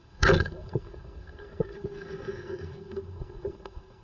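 Speargun firing underwater: one sharp, loud crack about half a second in, followed by scattered fainter clicks and a faint steady hum.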